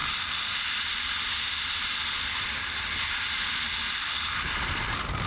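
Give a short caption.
Freefall wind rushing over the camera's microphone during a skydive, loud and steady.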